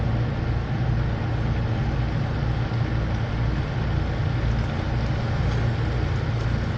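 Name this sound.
spoon in pot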